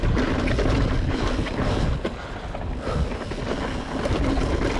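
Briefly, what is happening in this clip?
Cross-country mountain bike riding fast down a dirt forest trail, heard from an action camera mounted on the rider: continuous tyre noise on the dirt with the bike rattling and clattering over bumps, and wind on the microphone.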